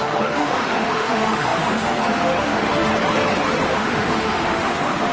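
Ambulance siren in a fast yelp, a rising-and-falling wail that repeats about three times a second, over the steady rush of heavy traffic.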